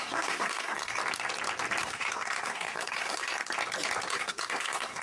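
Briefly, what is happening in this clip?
An audience applauding: many hands clapping together in a dense, even patter.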